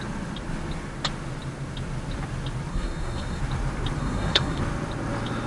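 Car turn-signal indicator clicking steadily, about three clicks a second, over a low cabin rumble. Two sharper knocks come about a second in and near the end.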